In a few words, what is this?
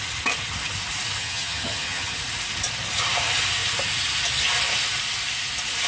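frying food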